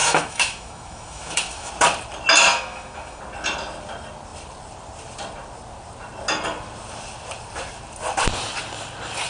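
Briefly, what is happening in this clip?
Scattered metal clinks and knocks of steel trailer parts and hand tools being handled, a few light ones spread through.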